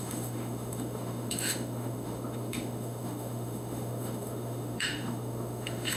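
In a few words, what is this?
cutlery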